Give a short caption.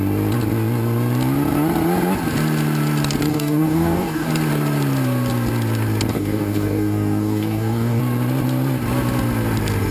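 Kawasaki ZX-10R's inline-four engine heard from on board while riding a gravel track, its pitch climbing under throttle and dropping back at shifts and lift-offs several times over. Gravel crackles and clatters under the tyres throughout.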